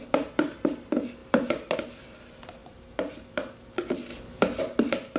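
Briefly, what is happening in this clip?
Thin plastic container clicking and tapping as it is held tipped and shaken over a bowl to empty out thick, foamy yeast starter.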